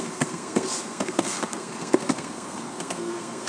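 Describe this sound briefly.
Typing on a computer keyboard: irregular soft key clicks.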